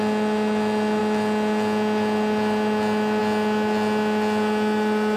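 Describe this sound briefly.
Spindle moulder spinning a large cornice profile cutter block free in the opening of a sacrificial fence: a loud, steady whine with several even tones.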